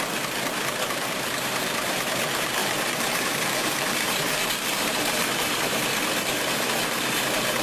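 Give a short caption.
An engine running steadily and getting louder.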